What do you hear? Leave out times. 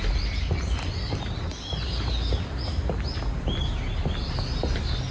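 Outdoor ambience: a steady chorus of high chirping from the surrounding trees, with faint footsteps and a low rumble underneath.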